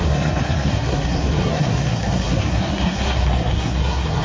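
Low engine rumble of a 1920s-style hot rod sedan driving slowly past at low revs.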